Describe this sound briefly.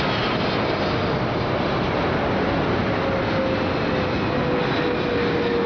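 Boeing 777-300ER's twin GE90 turbofans at approach power as the airliner flies past on final approach with its gear down.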